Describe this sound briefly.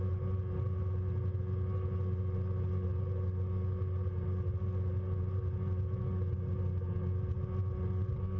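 Stand-up jet ski's engine running at speed.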